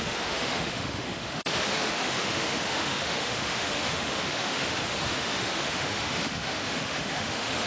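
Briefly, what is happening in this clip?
Waterfall: a steady, even rush of falling water.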